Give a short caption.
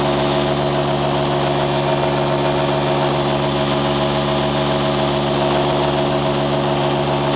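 An engine running steadily at an unchanging speed.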